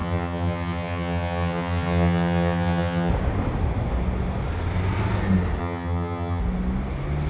Berlin: Vermessungspunkt Friedelstraße / Maybachufer - Klangvermessung Kreuzkölln ::: 08.10.2010 ::: 10:39
Berlin, Germany, 8 October 2010, 10:39